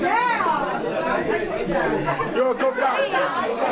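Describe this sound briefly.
Several people talking and calling out over one another, with no words clear, one man's voice through a handheld microphone among them.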